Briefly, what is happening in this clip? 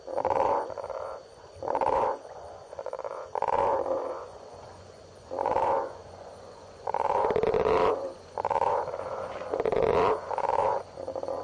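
Frogs calling.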